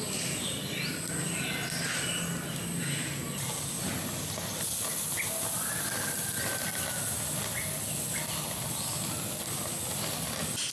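Open wood fire crackling steadily, with birds chirping in the background; the sound drops off sharply near the end.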